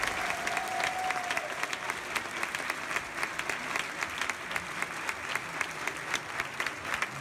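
Audience applauding: a steady, dense patter of many hands clapping. A faint held tone sounds over it for the first second and a half.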